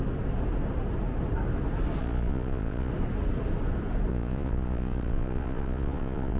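Steady low rumbling noise of a subway station, with two brief hissing swishes about one and a half and three seconds in.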